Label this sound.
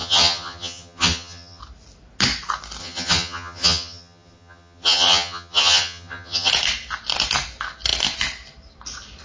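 carving knife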